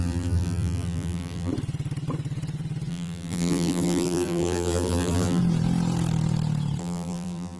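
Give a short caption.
Small motorcycle engine running steadily as the bike rides over a wooden plank bridge.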